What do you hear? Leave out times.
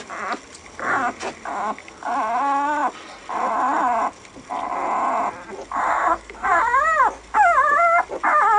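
Litter of nine-day-old Border Collie puppies whimpering and squealing as they crawl over one another: a string of short, high cries that waver up and down in pitch, one after another.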